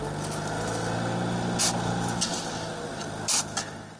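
Shovels scraping and scooping into sand, a few short sharp scrapes, over the steady low hum of an engine running.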